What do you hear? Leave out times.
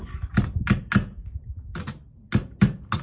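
Irregular sharp clicks and knocks as metal steering fittings at a boat's stern are worked by hand with a tool, mixed with footsteps on gravel.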